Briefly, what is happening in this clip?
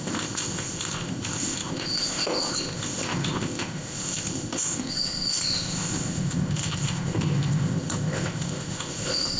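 Close-up eating sounds: chewing, lip smacks and small wet clicks as a woman eats rice and curry with her hand.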